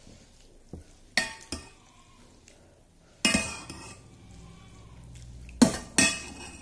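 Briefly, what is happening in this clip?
Eating rice by hand from a metal plate: fingers mixing and scraping food against the plate, with scattered light clinks and knocks of metal.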